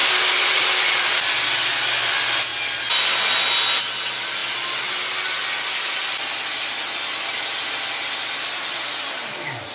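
Einhell 1800 W table saw running and cutting through a wooden board, a steady motor whine under the noise of the blade in the wood. Near the end the motor winds down, falling in pitch.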